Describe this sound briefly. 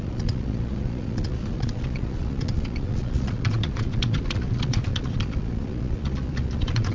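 Computer keyboard typing in short irregular runs of clicks, some louder than others, over a steady low background hum.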